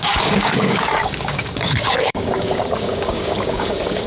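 Thick chicken ghugni boiling hard in a large karahi while a ladle stirs it: wet bubbling and sloshing. About two and a half seconds in it cuts off sharply to a quieter, steady background hiss.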